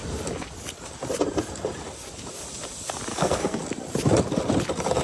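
Footsteps crunching on snow-covered lake ice while a sled loaded with gear is dragged behind on tow ropes; the footfalls grow louder about halfway through.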